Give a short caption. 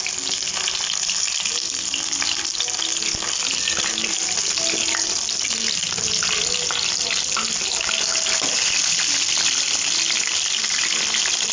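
Breaded chicken pieces deep-frying in hot oil, a steady, dense crackle and sizzle of bubbling oil.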